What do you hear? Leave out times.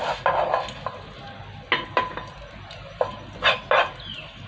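A kitchen utensil clinking and scraping against a pan and a bowl as stuffed dates in olive oil are spooned from one to the other.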